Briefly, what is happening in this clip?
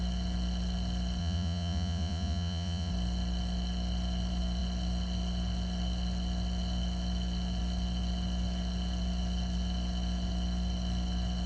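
Steady mechanical hum of a saltwater aquarium's pumps and powerheads, heard through the water: a deep drone with several steady whining tones above it.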